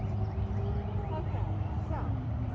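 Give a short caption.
Outdoor background: a steady low rumble with faint, distant voices and a few short high chirps.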